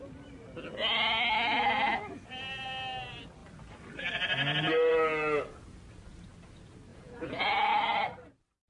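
Young goat kid bleating four times, each call about a second long and wavering in pitch; the third call is the loudest.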